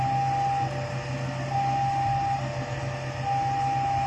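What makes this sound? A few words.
level crossing alarm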